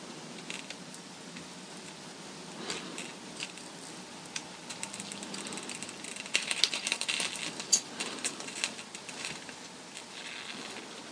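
Soldering iron melting flux and solder on a wire connector: fast, irregular crackling and tiny ticks, densest about six and a half to eight and a half seconds in, over a low steady hum.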